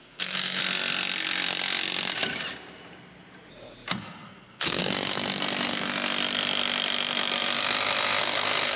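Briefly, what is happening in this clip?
Impact wrench running the screw of a ball joint press on a Jeep's front steering knuckle, pressing a ball joint through its bore. It hammers in three runs.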